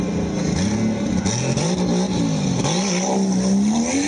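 Off-road tube-frame buggy's engine revving up and down over and over, about once a second, as it churns its tyres in a deep mud pit. Near the end it is held rising for a couple of seconds to a high peak, then drops back.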